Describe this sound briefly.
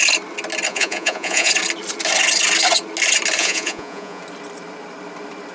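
Clinks and scrapes of steel parts being handled.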